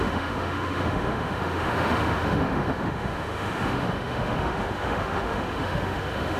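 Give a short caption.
Motorcycle engine running at low revs while riding slowly in town traffic, with wind noise on the bike-mounted camera's microphone.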